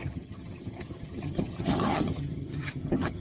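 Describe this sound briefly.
Scissors snipping through plastic strapping on a cardboard carton: a few sharp snips and clicks.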